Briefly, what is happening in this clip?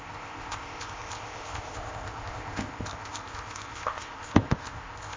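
Rabbit chewing a sprig of celery: a quick, irregular run of small crisp crunches and clicks, with a few louder snaps.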